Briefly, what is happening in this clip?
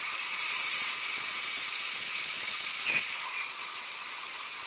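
CNC machining centre plunge milling a slot in stainless steel with a 32 mm four-tooth indexable plunge cutter: a steady high cutting whine and hiss.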